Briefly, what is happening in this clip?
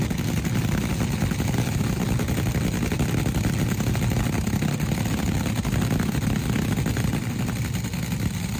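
Top Fuel dragster's supercharged nitromethane V8 idling loudly and steadily on the starting line before the burnout.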